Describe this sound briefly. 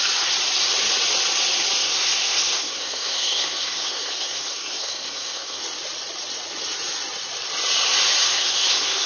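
Seasoned chicken breasts sizzling hard in hot oil in a cast-iron Dutch oven.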